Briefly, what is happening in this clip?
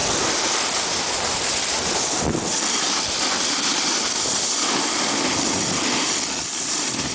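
A snowboard sliding and scraping over packed snow at speed, with wind rushing over the handheld camera's microphone. A loud, steady rushing noise that eases briefly a few times.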